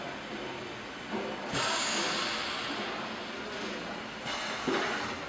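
Longitudinal seam welding machine working amid steady machine noise. There are two sudden hisses: a loud one about one and a half seconds in that fades over a second or so, and a shorter one about four seconds in.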